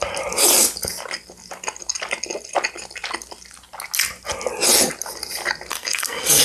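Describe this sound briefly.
Close-miked mouth sounds of eating cream tteokbokki: chewy rice cakes and stretchy cheese being bitten and chewed, with irregular wet smacks and clicks throughout.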